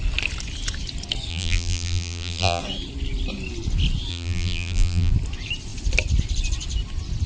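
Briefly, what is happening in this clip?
A crowded mass of fish fry thrashing in shallow water: many small splashes, drips and crackling flicks at the surface, with a steady low rumble underneath.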